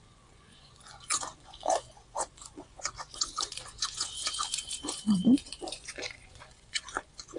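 Close-up chewing of a crisp raw bite dipped in spicy fermented-fish (pla daek) relish: a sharp crunch about one and a half seconds in, then a run of irregular wet crunches, with a hissing stretch in the middle.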